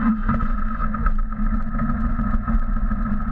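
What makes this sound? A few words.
motorcycle engine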